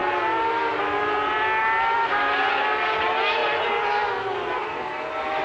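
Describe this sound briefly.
Racing sidecar outfits' engines running at high revs as two outfits go through a corner and accelerate away. Several engine notes overlap, their pitch sliding up and down.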